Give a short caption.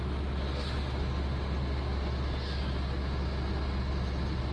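Cabin noise inside a moving minibus taxi.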